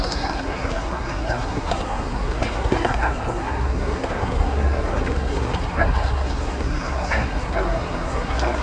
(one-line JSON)
{"title": "Kaliningrad, Russia, echoes from the ship", "date": "2019-06-08 19:50:00", "description": "short echoes between the ship and building", "latitude": "54.71", "longitude": "20.50", "altitude": "4", "timezone": "Europe/Kaliningrad"}